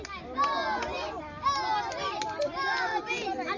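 A group of children talking and calling out over one another, several high-pitched voices at once, with a few short sharp hand claps among them.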